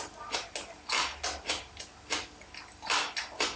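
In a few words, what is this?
chewing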